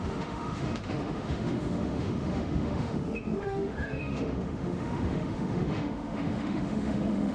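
1911 Hurst Nelson open vintage tram running along street track close by, its steel wheels rumbling and clicking over the rails, with a couple of short high squeaks about three and four seconds in.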